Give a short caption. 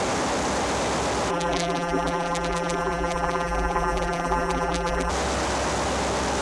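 Loud, steady machinery din of a ship's engine room: running engines and auxiliary machinery make a constant dense noise over a deep low hum.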